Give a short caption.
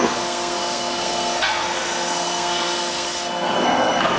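C92K-50KJ CNC fully hydraulic die-forging hammer at work.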